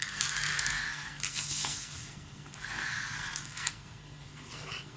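Washed rice grains rustling and scraping as they are scooped and poured into a metal lontong mould tube, coming in a few short bursts.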